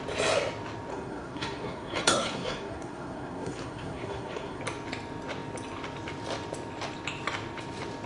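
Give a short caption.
Close-up mukbang eating sounds: cabbage wraps and vegetables bitten and chewed, with metal chopsticks clicking against stainless steel trays and a bowl. Many small clicks, with a couple of sharper clacks among them.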